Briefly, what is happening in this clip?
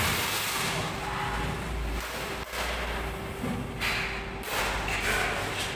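Sheet-metal shop noise at a hydraulic press brake: a steady machine hum under irregular rushes, rattles and knocks as long steel sheets are handled.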